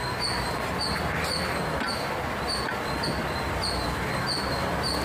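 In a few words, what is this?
chirping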